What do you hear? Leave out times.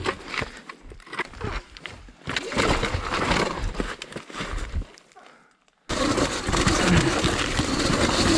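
Riding noise of a Sur-Ron Light Bee electric dirt bike on a rocky descent: tyres and chassis rattling and crunching over loose rock, picked up by an on-board camera.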